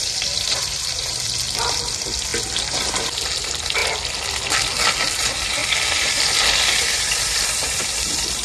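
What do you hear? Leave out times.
Fish pieces sizzling in hot oil in a frying pan, with a spatula scraping and clicking against the pan as the pieces are lifted out.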